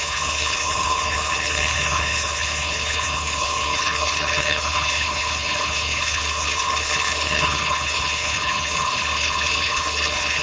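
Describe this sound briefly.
Small airbrush compressor running with a steady electric hum, and air hissing from the airbrush as it blows across wet acrylic paint.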